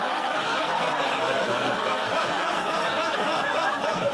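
Studio audience laughing, a dense, steady wave of many voices laughing together.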